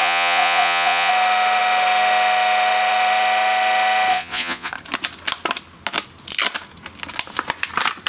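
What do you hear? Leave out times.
Bosch Fontus 18V cordless pressure washer's electric piston pump running with a steady whine.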